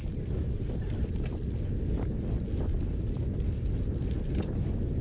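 Wind buffeting the microphone of a camera carried on a moving road bike: a steady low rumble, with a few faint ticks.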